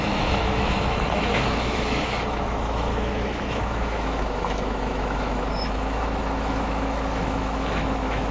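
A vehicle engine running steadily at low revs, with a few faint clicks.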